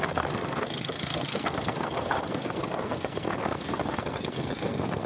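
Motor tricycle (a motorcycle with a passenger sidecar) running along the road, heard from inside the sidecar: a steady engine drone mixed with road noise.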